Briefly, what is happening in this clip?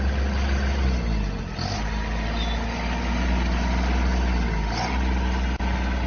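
Kubota B2441 compact tractor's three-cylinder diesel engine running steadily as the tractor is driven slowly.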